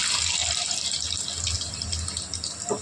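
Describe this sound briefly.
Battered chicken pakoda pieces deep-frying in hot oil in a kadai.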